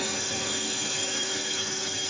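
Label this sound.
table saw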